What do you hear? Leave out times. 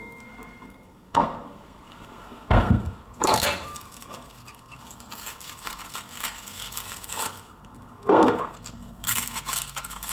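Kitchen work.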